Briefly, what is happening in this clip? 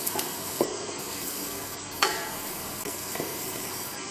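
Chopped onions and garlic sizzling in olive oil in a pan, being sweated until translucent, while a spoon stirs them with a few clicks against the pan.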